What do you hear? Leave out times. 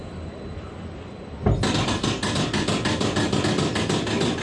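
Roller coaster train of a Euro-Fighter moving quietly.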